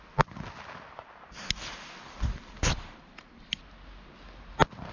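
Firecrackers going off on asphalt: a ragged run of about seven sharp bangs of uneven loudness. The loudest come about half a second in, just before three seconds, and near the end.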